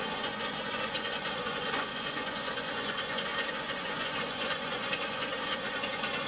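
An engine running steadily at an even pace, with a few faint knocks over the top.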